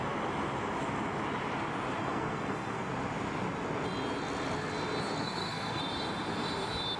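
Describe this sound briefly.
Jet engines of an Airbus A320-family airliner climbing out at takeoff power: loud, steady jet noise with no change in its run.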